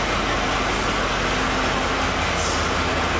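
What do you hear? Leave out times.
A standing passenger train's engine running steadily, a loud even noise with a low hum underneath.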